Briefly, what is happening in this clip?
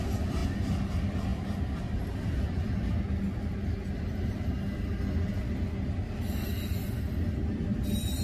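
Double-stack intermodal container train rolling past at close range: a steady, loud rumble of wheels on the rails.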